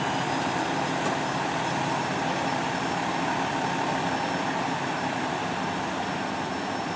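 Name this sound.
fire truck engine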